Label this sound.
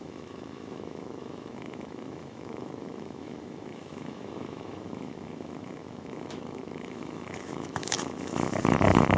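cat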